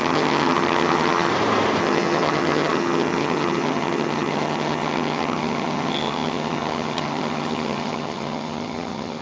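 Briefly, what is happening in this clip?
DB class 648 (Alstom Coradia LINT 41) diesel multiple unit pulling out.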